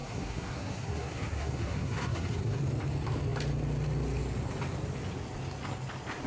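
Small electric motor and gears of a toy line-following excavator running as it drives along a drawn black line. It makes a low hum that swells about halfway through and fades again, with a couple of faint clicks.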